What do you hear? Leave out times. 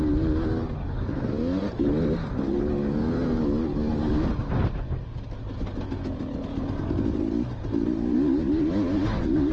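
KTM 300 XC two-stroke dirt bike engine revving hard. Its pitch rises and falls again and again as the throttle is opened and shut.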